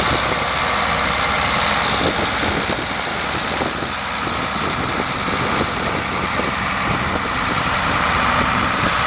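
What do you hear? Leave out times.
A 1986 Case 3594 tractor's six-cylinder 8.3-litre turbo diesel engine running steadily as the tractor drives.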